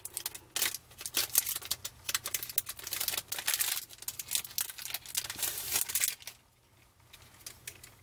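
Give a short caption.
Foil trading-card pack wrapper crinkling and crackling as it is torn open by hand.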